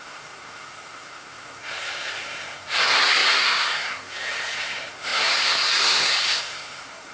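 A bodybuilder breathing hard while straining in a most-muscular pose: two rounds of a quieter breath in followed by a loud, forceful breath out, each out-breath lasting about a second and a half.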